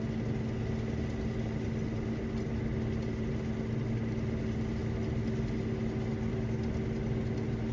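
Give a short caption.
Combine harvester running steadily as it harvests corn, heard from inside the cab: a constant, even drone with steady humming tones from the engine and threshing machinery.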